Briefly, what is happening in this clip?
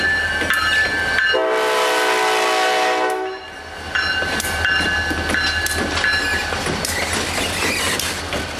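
Air horn of an EMD SD40-3 diesel locomotive, leading an SD40-2 running light, sounding long, long, short, long: the grade-crossing signal. The diesel engines rumble underneath.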